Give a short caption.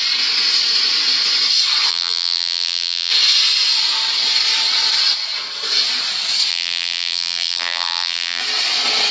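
Plasma torch of a CNC plasma cutter cutting through metal plate over a water table: a loud, steady hiss from the arc, with small dips in level.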